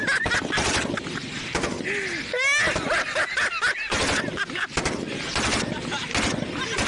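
AKS-74U 5.45×39mm short-barrelled rifle firing on full auto in several short bursts, each a rapid string of sharp shots. Voices call out between the bursts.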